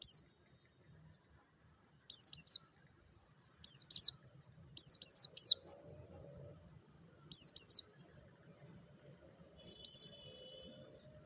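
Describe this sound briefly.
White-eye (pleci) calling.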